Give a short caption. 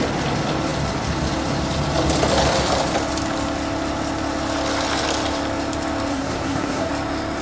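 Renault Kerax 370 DCi concrete mixer truck's diesel engine running steadily at idle.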